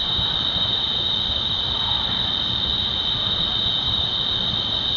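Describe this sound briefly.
Crickets trilling steadily in a high, continuous chorus, one voice dropping out and coming back now and then, over a low steady rumble.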